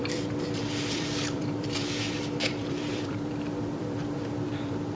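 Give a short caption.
A person chewing a mouthful of black bean and potato taco, with short wet clicks and a few brief crunchy bursts. A steady low hum runs underneath.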